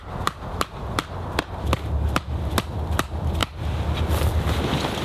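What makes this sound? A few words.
knocking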